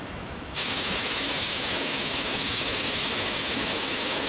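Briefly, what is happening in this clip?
Gravity-feed airbrush spraying ink.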